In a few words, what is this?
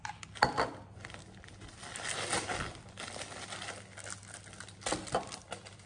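shopping bags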